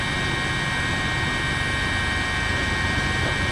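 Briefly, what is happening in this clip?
Helicopter cabin noise.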